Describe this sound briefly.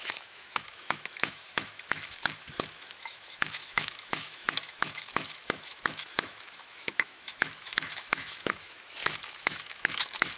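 Neck knife blade working into dry wood.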